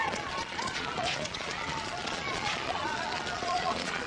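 Many children's voices shouting and calling over each other, with running footsteps on wet pavement.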